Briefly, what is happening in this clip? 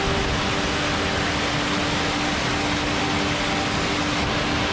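Steady, even rush of falling water from a waterfall, with faint held tones beneath it.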